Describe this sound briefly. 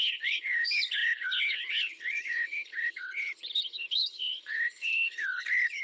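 Songbirds singing.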